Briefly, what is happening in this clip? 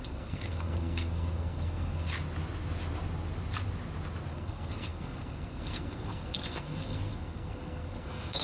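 Handling of a small pistol being fitted into cut foam inside a hard plastic case: scattered light clicks and taps over a low steady hum.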